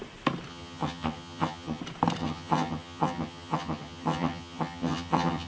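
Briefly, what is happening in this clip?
Fingertips pressing and tapping Play-Doh into a mould on a hollow plastic playset base.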